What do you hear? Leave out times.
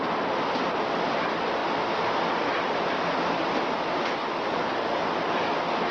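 Steady, loud din of shovel-factory machinery running, with a few faint knocks.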